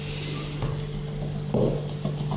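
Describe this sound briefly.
Spatula scraping and folding cake batter in a stainless steel bowl: soft swishing strokes, with a few light knocks.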